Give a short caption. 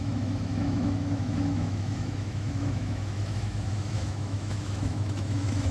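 Small drum concrete mixer running: a steady, loud motor hum with a repeating churning pulse as the drum turns.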